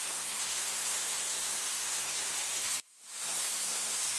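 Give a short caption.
Water rushing down a partly frozen waterfall, still running beneath its icicles: a steady rushing noise that shifts in tone a couple of times.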